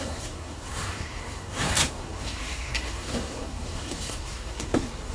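Soft rubbing and scraping of hands working at something, with a louder scrape about one and a half seconds in and another near the end, and a few small clicks between.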